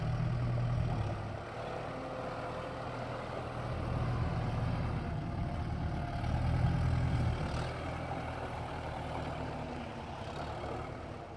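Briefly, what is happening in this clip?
Kubota M9540 tractor's four-cylinder turbo diesel running as the tractor drives and turns, the engine note swelling and easing.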